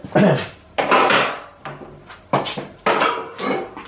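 A man coughing several times in short, harsh bursts.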